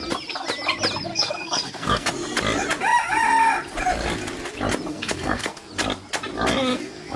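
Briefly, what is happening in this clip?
Knife chopping leafy greens on a wooden block, a quick run of sharp knocks.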